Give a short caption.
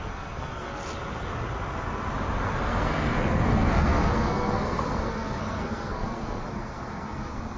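A car passing by on the street.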